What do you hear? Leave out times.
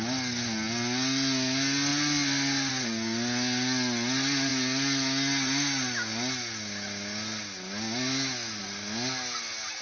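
Motorcycle engine climbing a steep dirt trail, its pitch rising and falling with the throttle and growing louder as it comes closer.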